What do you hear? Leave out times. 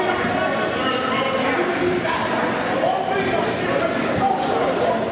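Indistinct voices of players and spectators echoing in a gymnasium, with a few sharp smacks on top.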